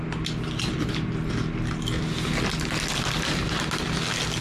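Crunchy potato-skin chips being chewed and the plastic chip bag crinkling in short, irregular crackles, over the steady low hum of a microwave oven running.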